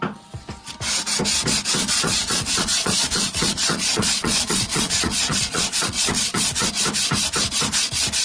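Sandpaper rubbed by hand back and forth over an aluminium car wheel rim, stripping its peeling chrome finish. A few light strokes, then fast, even scraping strokes, several a second, from about half a second in.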